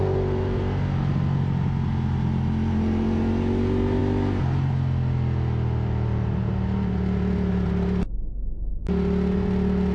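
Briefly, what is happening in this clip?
Ducati Diavel motorcycle engine running under way, its pitch rising and settling several times as the throttle opens and closes.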